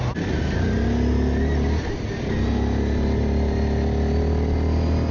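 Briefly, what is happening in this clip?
Quad bike engine running under way, its pitch falling and rising again as the throttle is eased off and opened.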